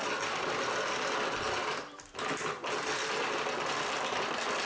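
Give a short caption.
Plastic toy nugget maker being worked by hand.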